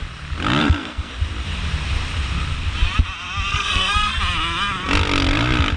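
A 2013 Suzuki RM-Z450's single-cylinder four-stroke engine revving hard and dropping back over and over as the throttle is worked around a motocross track, held at high, wavering revs through the middle.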